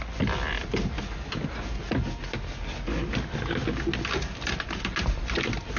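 Plastic interior trim on a pickup's A-pillar and dash being pulled off and handled: a string of irregular clicks and knocks as the clips and panel pieces let go, the sharpest about two seconds in.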